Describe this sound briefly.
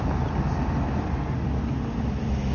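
Heavy diesel engines of a crawler bulldozer and a dump truck running steadily under load.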